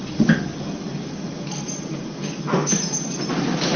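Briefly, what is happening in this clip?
Metal spoons clinking against steel seasoning bowls and a wok as seasonings are added to a pot of malatang broth, a few sharp clinks over a steady kitchen hiss.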